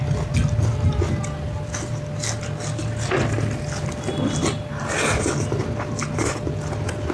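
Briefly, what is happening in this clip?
Close-miked mouth sounds of a person eating rice and beef curry.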